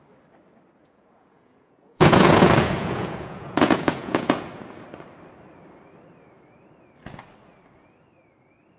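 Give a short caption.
Aerial firework shells bursting.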